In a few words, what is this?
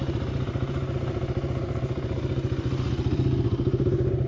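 motorcycle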